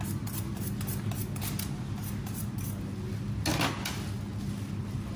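Light knocks and scrapes of a fishmonger's knife and gloved hand on a plastic cutting board while filleting salmon, with one brief, louder scrape about two-thirds of the way in, over a steady low hum.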